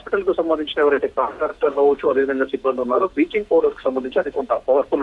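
Speech only: a man reporting in Telugu over a telephone line, his voice thin with the top cut off, talking without a break.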